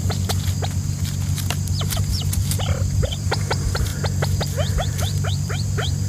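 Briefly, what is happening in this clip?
Ruffed grouse giving short clucking calls at irregular intervals, over a steady low hum.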